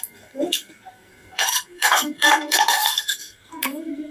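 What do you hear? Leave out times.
Metal spoon clinking and scraping against a bowl again and again in quick irregular clusters as someone eats from it, with some slurping and mouth sounds between.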